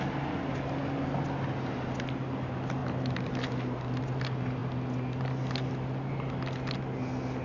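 A steady, low motor hum with a constant pitch, with scattered light clicks and crunches over it.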